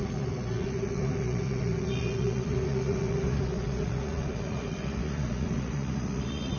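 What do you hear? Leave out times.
IFB Senator Aqua SX 8 kg front-loading washing machine running through its rinse: a steady drum and motor hum, with not much vibration.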